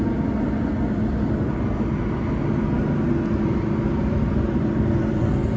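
Steady street traffic noise with car engines running close by: an even, unchanging hum.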